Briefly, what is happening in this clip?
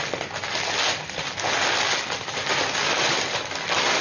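Clear plastic packaging bag crinkling and rustling in irregular crackles as it is handled and pulled open by hand.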